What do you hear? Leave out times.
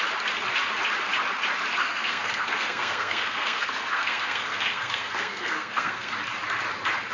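Audience applauding steadily, an ovation at the close of a keynote speech.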